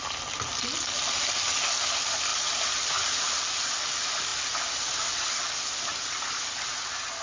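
Ginger-garlic paste hitting hot oil and browned onions in a frying pan: a sudden sizzle that swells over the first two seconds, then slowly dies down.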